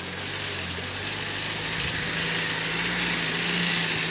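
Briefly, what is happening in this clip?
Steady high-pitched insect chirring, like crickets, over the low, even hum of an idling engine.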